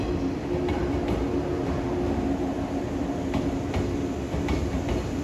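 JR West 117 series electric train rolling slowly into the station: a steady rumble and hum, with the wheels clicking in pairs over rail joints several times.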